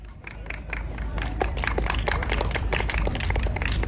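Audience applauding: clapping starts faintly and builds over the first second or two into steady, dense applause.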